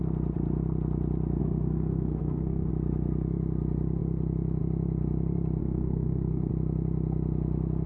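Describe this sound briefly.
Yamaha MT-09 SP's three-cylinder engine coming off the throttle.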